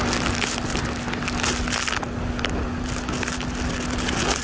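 Wind buffeting the microphone and water rushing and splashing under a banana boat towed at speed, with a steady hum from the towing jet ski's engine.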